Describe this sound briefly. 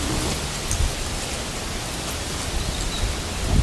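Steady outdoor rustling hiss with faint footsteps of a person and a dog walking on a sandy dirt path.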